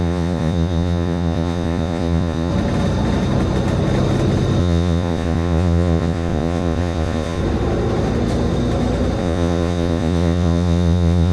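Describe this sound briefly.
Nova Bus LFS city bus under way, its engine running and tyres and road noise filling the cabin, with a steady high whine over the low engine note.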